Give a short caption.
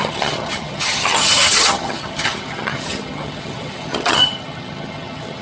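A stack of paper rustling and sliding into the rear paper tray of a Canon Pixma TR7620a inkjet printer, with small plastic taps of the tray.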